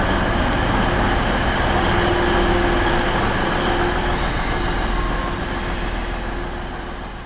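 DB Class 612 diesel multiple unit pulling into the station past the platform, a steady running noise from the moving train. The sound fades away over the last few seconds.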